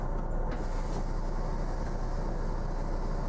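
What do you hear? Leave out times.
Cabin noise aboard a moving Volvo B9TL double-decker bus with a Wright Gemini 2 body: a steady loud rumble of its six-cylinder diesel engine and the road.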